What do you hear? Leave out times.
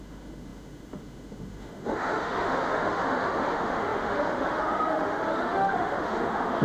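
A snooker cue striking the cue ball with one sharp click.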